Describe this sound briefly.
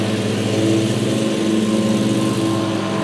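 Great Dane Super Surfer stand-on commercial mower's engine running steadily under load while mowing.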